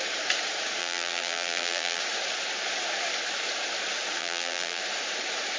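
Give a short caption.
Steady rush of a stream flowing over rocks.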